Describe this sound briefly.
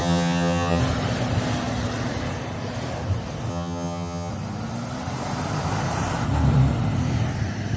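Toyota Land Cruiser 100's 4.2-litre diesel engine working under load as the vehicle ploughs uphill through deep snow, with the tyres churning snow.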